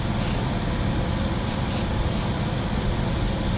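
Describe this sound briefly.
Charcoal pencil drawing on sketchbook paper: several short, faint scratching strokes, some in quick pairs, over a steady low room hum.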